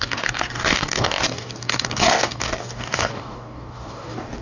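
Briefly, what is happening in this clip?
Trading card pack wrapper crinkling and tearing as it is ripped open by hand.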